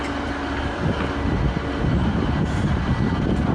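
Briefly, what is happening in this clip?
A diesel multiple unit train (Class 150 coupled with a Class 156) pulling away from the platform close by. Its engines and wheels make a steady low rumble that grows a little louder as the carriages roll past.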